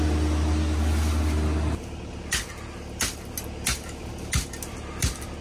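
A steady low hum for about two seconds, then a steel hand tamper pounding a thin layer of #57 crushed gravel: six sharp strikes, about one every two-thirds of a second.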